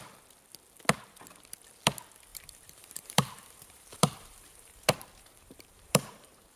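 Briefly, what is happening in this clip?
Hults Bruk Aneby forest axe chopping into the trunk of a thin standing tree.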